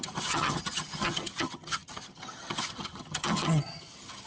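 Plastic lower dash trim panel of a Dodge Ram pickup being pulled off by hand: a run of clicks and knocks as its clips let go and the panel knocks against the dash, with the loudest knock a little before the end.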